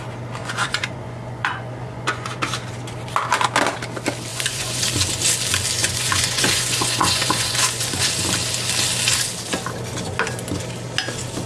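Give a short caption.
Meat, daikon and carrot sizzling as they are stir-fried in a white pot, with a wooden spatula scraping and clicking against the pot.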